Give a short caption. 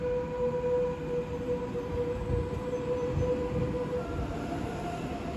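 Electric intercity train moving slowly past along the platform: a steady whine over a low running rumble.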